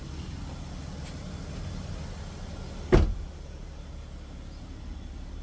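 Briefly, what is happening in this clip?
A 2009 Skoda Superb's engine running at idle as a steady low hum.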